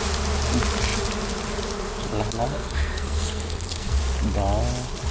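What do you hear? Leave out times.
A swarm of dwarf honey bees buzzing, a steady dense hum, stirred up around their wild comb as it is cut away and handled.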